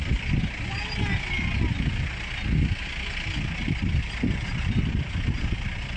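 Moving vehicle: engine and road rumble with wind buffeting the microphone in uneven gusts.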